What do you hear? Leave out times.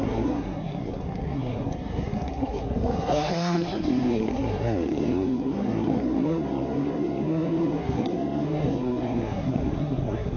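85cc two-stroke motocross bike engine, heard from on the bike, revving up and dropping back again and again through the gears as it is ridden.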